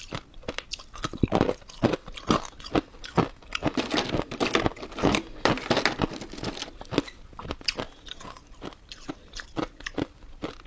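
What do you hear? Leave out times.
Hard ice and crushed ice being bitten and chewed close to the microphone: loud, rapid crunching made of many sharp cracks.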